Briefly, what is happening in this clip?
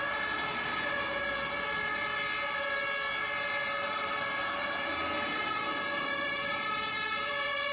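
Two fire engines' German two-tone sirens (Martinshorn), sounding together out of step, each alternating between a high and a low note and growing louder as the trucks approach.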